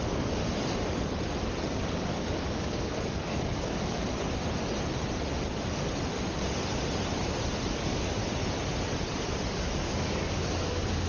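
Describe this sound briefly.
Steady wind rush on the microphone of a camera on a moving bicycle.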